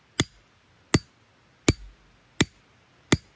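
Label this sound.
hammering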